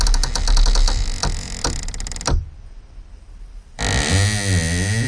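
Creaking door hinge: a run of clicks that slows and stops about two and a half seconds in, then, after a short silence, a long creak that wavers up and down in pitch.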